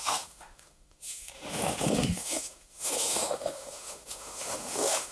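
A heavy paper sack of Quikrete concrete mix being torn open in several ripping bursts, then the dry mix pouring out of the sack into a wheelbarrow.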